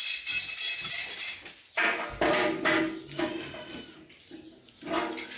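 Rapid metallic clinking and clicking of a hand tool working on the fittings of a water heater tank, lasting about the first second and a half. After that, a pitched, voice-like sound comes at about two seconds and again near the end.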